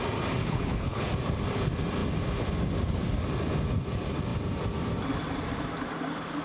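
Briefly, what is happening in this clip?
Fishing boat's outboard motor running under way: a steady engine drone mixed with wind buffeting the microphone and water rushing past the hull.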